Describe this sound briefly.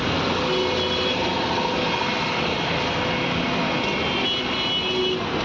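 Busy city road traffic: the engines of passing vehicles running steadily.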